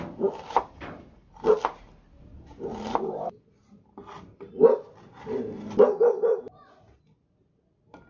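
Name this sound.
dog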